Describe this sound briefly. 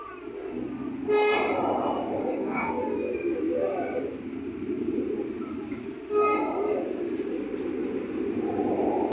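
City traffic running steadily, with car horns honking.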